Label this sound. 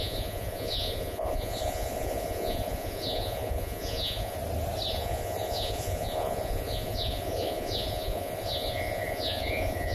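bird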